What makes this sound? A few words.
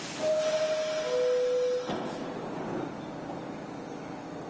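subway train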